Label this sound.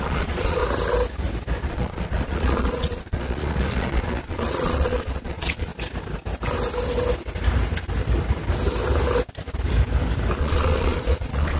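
cat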